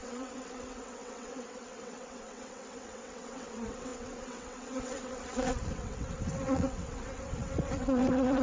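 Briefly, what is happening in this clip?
Honeybees humming steadily around an opened hive that has just been smoked. A few sharp knocks come from the wooden hive parts being handled.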